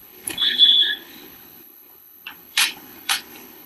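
Small household noises picked up over open video-call microphones: a brief high ringing tone about half a second in, then two sharp knocks about half a second apart near the end.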